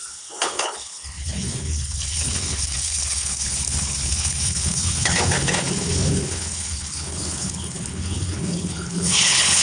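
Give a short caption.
Seasoning frying in oil in a small nonstick pan, sizzling.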